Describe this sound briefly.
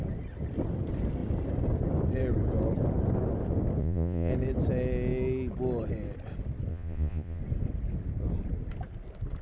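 Strong wind buffeting the microphone: a dense, gusty low rumble throughout.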